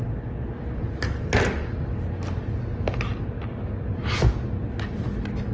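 Hands handling an iPad Pro in its cardboard box: a few light clicks and taps, the sharpest about one and a half seconds in, then a short brushing swish as the tablet is lifted out of the box.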